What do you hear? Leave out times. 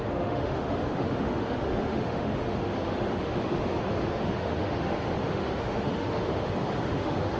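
Waterfall and shallow stream rushing steadily, an even, unbroken water noise.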